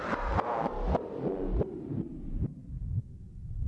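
Drum and bass track playing through a DJ mixer with its highs cut away progressively, as a low-pass filter closes, until mostly the kick drum and bass are left. The kicks keep pounding at about two a second, each dropping in pitch.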